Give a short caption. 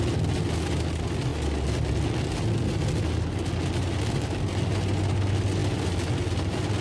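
Heavy rain falling on a moving car's windshield and roof, heard from inside the cabin, over a steady low rumble of road and engine noise.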